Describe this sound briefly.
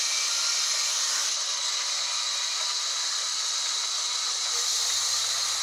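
Large sawmill band saw running and ripping a timber beam lengthwise, a steady high hiss of the blade cutting through wood.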